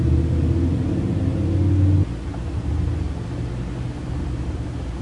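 A low steady hum that comes in at once and cuts off suddenly a little under two and a half seconds in, leaving faint steady background noise.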